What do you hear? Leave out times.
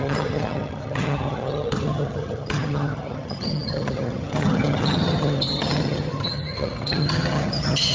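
Basketball game sounds in a gym: a ball bouncing on the hardwood floor with repeated knocks, under players' and spectators' voices and shouts.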